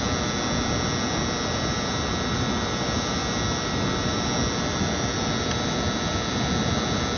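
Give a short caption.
Energized contactor for the electric heat strips in a Goodman air handler buzzing with a steady mains hum, over a steady rushing noise. The loud buzz comes from the top contactor, which is to be replaced.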